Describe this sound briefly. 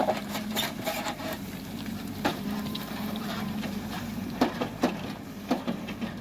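Hidromek Supra backhoe loader's diesel engine running steadily while its backhoe digs a trench, with scattered clunks and scrapes of stones and soil against the bucket.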